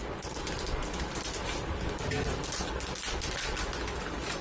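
Clear plastic zip pouch crinkling and crackling as it is handled and pulled open, in a run of quick, irregular crackles that are loudest past the middle.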